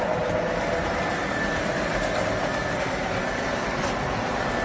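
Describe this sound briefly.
O gauge model trains running on a layout: a steady rolling rumble of wheels on three-rail track, with a faint, steady motor whine.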